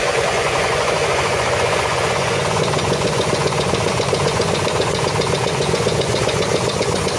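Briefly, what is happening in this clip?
Single-cylinder diesel engine of a hydraulic guardrail-post drilling machine running with a steady fast knock.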